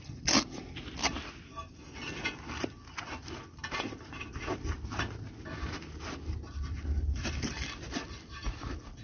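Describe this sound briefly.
Handling noise from a nylon plate carrier: fabric rustling and straps scraping as a plate is worked up out of its front pocket.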